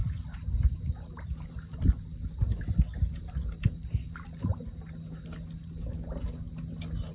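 Water lapping and splashing at the surface in irregular small splashes over a low rumble, with a steady low hum underneath.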